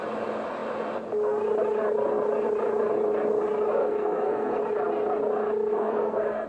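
CB radio receiving a strong signal through its speaker: a noisy, garbled transmission with a steady hum, and a single steady tone that starts about a second in and stops shortly before the end.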